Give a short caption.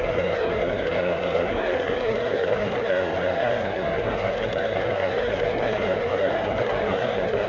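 Small two-stroke engine of a Go-Ped gas scooter running under way, loud over a steady rush of wind and road noise.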